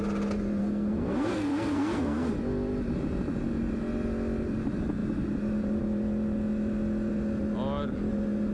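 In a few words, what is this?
motorcycle engine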